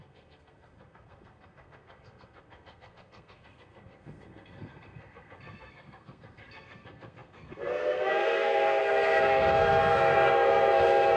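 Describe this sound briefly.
Steam chime whistle of Strasburg Rail Road No. 90, a 2-10-0 steam locomotive, blowing the grade-crossing signal as a chord of several notes: long, long, short, long, the last blast ending just as the engine reaches the crossing.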